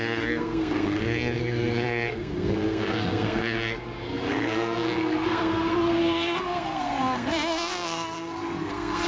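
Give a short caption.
Several off-road racing buggies' engines revving up and down as they race around a dirt short-course track, their pitches rising and falling with the throttle through the corners.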